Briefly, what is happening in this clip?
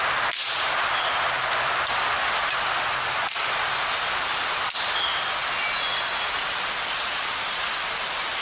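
Steady outdoor rushing noise.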